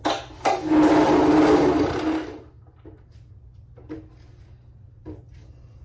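Electric drill motor running for about two seconds, with a steady whine, followed by a few faint knocks.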